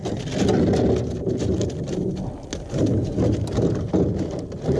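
Rustling and rubbing handling noise from a jacket sleeve brushing over the camera, with many small knocks and clatter against a metal boat.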